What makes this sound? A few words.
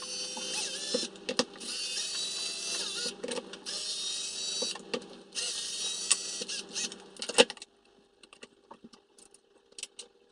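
cordless drill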